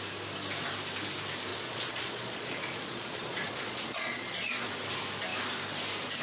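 Onion and green chillies sizzling in hot oil in a kadhai, with a utensil scraping and clicking against the pan a few times as they are stirred.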